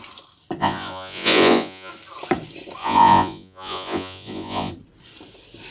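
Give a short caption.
Chunks of raw apple being pushed off a wooden chopping board with a knife and tumbling into a saucepan: a run of irregular clatters and knocks, with the knife scraping across the board.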